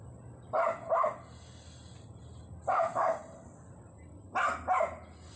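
A dog making three pairs of short, loud sounds about two seconds apart, each pair two quick bursts in close succession.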